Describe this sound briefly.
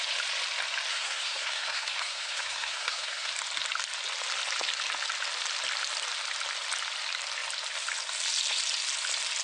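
Small bangamary fish sizzling steadily as they shallow-fry in hot oil in a frying pan.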